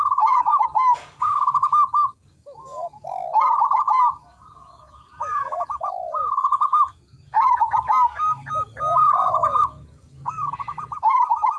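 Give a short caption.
Crossbred perkutut (zebra dove) singing: rapid, bubbling trilled coos repeated phrase after phrase in bouts.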